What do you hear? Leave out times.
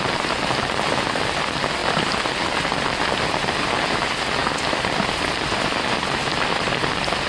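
Steady rain falling on forest foliage: an even hiss made up of many fine drop ticks.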